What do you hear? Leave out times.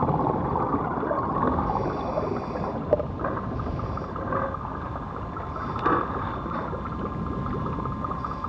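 Underwater ambience: a steady low rumble and gurgling water noise with a faint, even hum.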